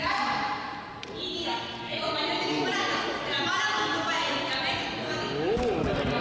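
Voices talking and calling out, echoing in a large sports hall, with a few thuds of a ball hitting the floor about five and a half seconds in.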